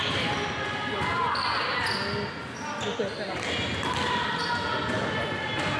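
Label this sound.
whistle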